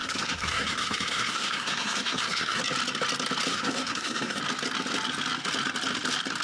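Several battery-powered Chubby Puppies toy dogs running at once, their small motors and gears whirring with a rapid clicking rattle as the plastic toys waddle about.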